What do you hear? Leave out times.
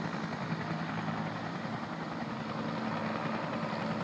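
Helicopter flying past, a steady engine and rotor drone with a fast rotor flutter.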